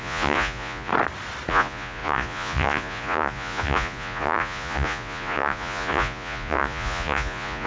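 Footsteps walking through fresh snow at a steady pace, just under two steps a second.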